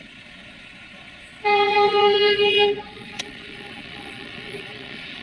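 Air horn of a 060-DA (LDE2100) diesel-electric freight locomotive sounding one steady blast of just over a second, about one and a half seconds in. Under it runs the steadily growing sound of the approaching locomotive's Sulzer diesel engine, with one sharp click about half a second after the horn.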